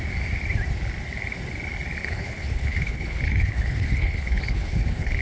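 Frogs calling in short, rapid pulsed trills, about one a second, over the steady rush of a small mountain stream and a low rumble.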